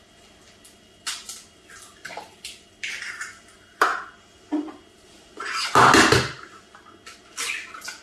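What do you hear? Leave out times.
Eggs being cracked into a Thermomix bowl of heated milk: scattered light taps and drips.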